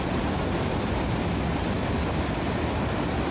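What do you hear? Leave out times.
Ocean surf washing onto a beach: a steady, even rush of noise.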